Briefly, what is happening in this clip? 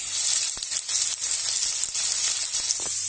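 Food frying in hot oil in a pan.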